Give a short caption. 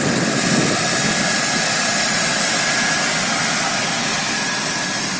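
Beechcraft King Air 200's twin Pratt & Whitney PT6A turboprops running on the ground, a steady turbine whine over a loud hiss.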